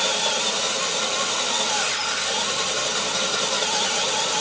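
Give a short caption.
A short click.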